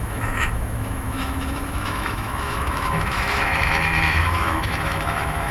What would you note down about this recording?
operating the handle of a rusty, manual water pump. i wasn't able to get any water running.